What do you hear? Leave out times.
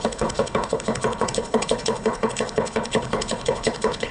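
Chef's knife slicing garlic cloves on an end-grain wooden cutting board.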